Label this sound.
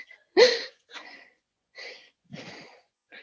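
breathing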